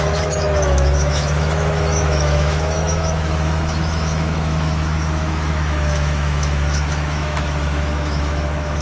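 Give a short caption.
Heavy earthmoving machine's engine running steadily under load, with a wavering whine and scattered sharp clanks and clicks.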